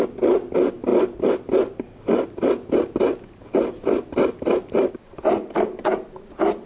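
A halved coconut being scraped against the serrated metal blade of a bench-mounted coconut scraper, grating out the white flesh in a steady run of scraping strokes, about three a second.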